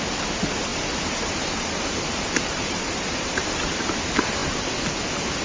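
Steady hiss of falling water, with a few faint ticks scattered through it.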